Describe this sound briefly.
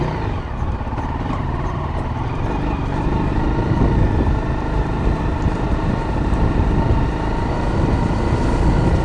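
Honda CRF dual-sport motorcycle's single-cylinder four-stroke engine running at low revs, with a string of short throttle blips, each rising and falling, as the bike climbs over rock ledges.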